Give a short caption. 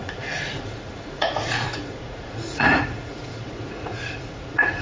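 A wooden spoon scraping sugar off a ceramic dish into a steel saucepan of milk. There are faint scrapes, and four sharp knocks of spoon and dish against the pan.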